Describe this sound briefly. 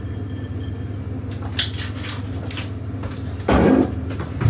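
Kitchen handling sounds: light clicks and rustles.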